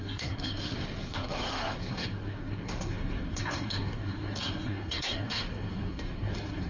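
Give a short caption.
Scattered sharp metallic clicks and a few short scraping rasps from thin stainless steel rod being handled and worked by hand. A steady low electrical hum runs underneath.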